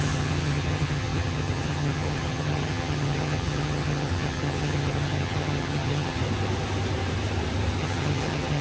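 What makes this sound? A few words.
diesel locomotive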